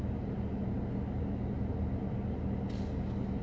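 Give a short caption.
Mercedes-Benz E-Class (W213) idling, heard from inside the cabin as a steady low hum.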